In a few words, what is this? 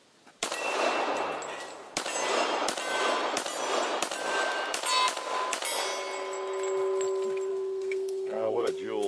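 pistol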